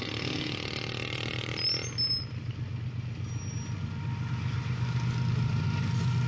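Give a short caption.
GE diesel-electric locomotive running as it approaches, a steady low engine drone growing gradually louder.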